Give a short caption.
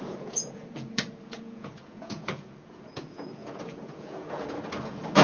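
Inside a moving Otis traction elevator car.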